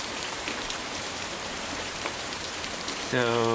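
Steady rain falling, an even hiss with scattered droplet patter. Near the end, a man's voice says a drawn-out "So".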